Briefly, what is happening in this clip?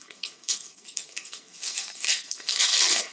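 Crinkling and tearing of a sealed collection-photo packet being worked open by hand, in irregular rustles and rips.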